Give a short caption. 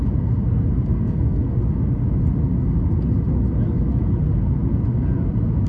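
Steady cabin noise of a Boeing 737-800, its CFM56 engines and the airflow making a deep, even rumble with a few faint steady tones above it.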